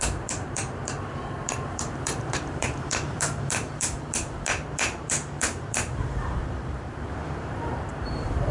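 Small hammer tapping a dark red garnet held on a stone, about twenty sharp clicks at roughly three a second, stopping about six seconds in. The blows are breaking the garnet into pieces.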